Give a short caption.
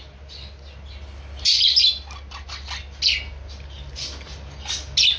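Budgerigar chirping in short sharp calls.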